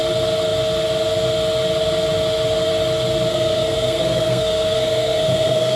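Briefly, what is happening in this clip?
Ajax horizontal milling machine starting up.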